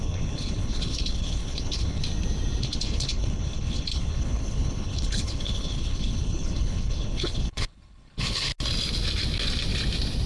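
Tropical forest ambience picked up by a camera trap: a steady high insect drone with scattered light scratches and clicks. After a short break about 7.5 s in, a denser high insect chirring takes over.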